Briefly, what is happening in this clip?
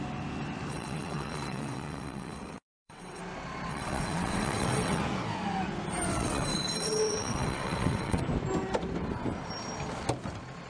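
Front-loader garbage truck's diesel engine running and pulling, its pitch rising and falling with the throttle.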